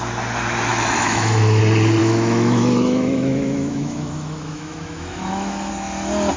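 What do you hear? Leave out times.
Supercar engines, a Lamborghini Huracán and a Ferrari California, accelerating hard through a corner, the engine note climbing in pitch again and again as they rev.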